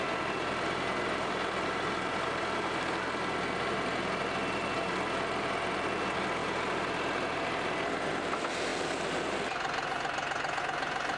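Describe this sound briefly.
Diesel engine of a John Deere compact tractor running steadily, its pitch stepping to a new steady note a few times.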